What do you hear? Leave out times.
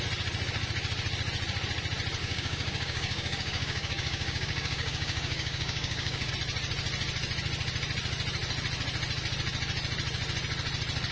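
Sawmill bandsaw running steadily while its blade rips a teak log lengthwise into a slab: a constant low machine drone with a higher hiss over it.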